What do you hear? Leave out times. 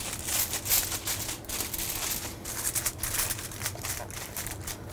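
Aluminium foil crinkling and crackling as it is pressed and crimped around the rim of a metal baking pan to seal it, in many small irregular crackles.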